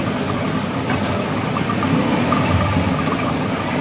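Steady background noise, a low hum with faint hiss, with no distinct event.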